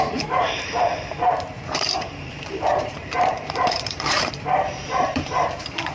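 A small cardboard toy-car box being handled and opened and a die-cast car pulled out in its plastic bag: a few sharp clicks and rustles, the loudest about a second and about two seconds in. Behind it, a run of short animal calls, two to three a second.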